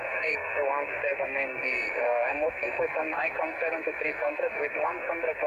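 A man's voice coming in over single-sideband shortwave radio: thin and narrow-sounding, with a light hiss behind it.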